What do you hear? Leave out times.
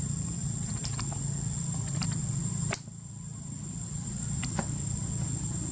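Steady high-pitched insect drone over a low steady hum, with a few short sharp clicks.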